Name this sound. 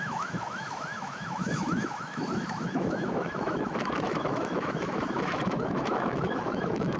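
fire truck siren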